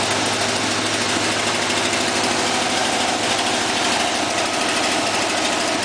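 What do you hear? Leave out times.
Cadillac 425 cubic-inch V8 engine idling steadily, its speed shifting slightly a couple of times.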